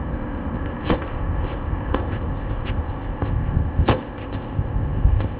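Tennis racquets hitting a ball in a rally: a sharp serve about a second in, fainter shots and bounces from across the court, then another loud hit about four seconds in. A low steady rumble runs underneath.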